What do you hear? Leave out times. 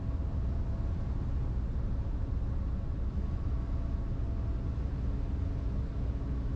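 A car ferry's diesel engines drone steadily, a deep rumble with faint steady tones through it, heard from the ship's deck.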